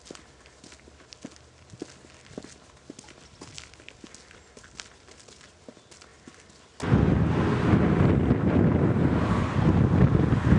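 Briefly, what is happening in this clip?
Light, irregular footsteps on a dirt path.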